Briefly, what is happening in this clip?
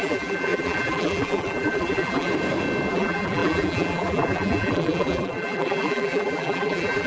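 Freight cars rolling past a level crossing: tank cars and covered hoppers clattering steadily over the rail joints and the crossing. Steady high ringing tones run over the rumble throughout.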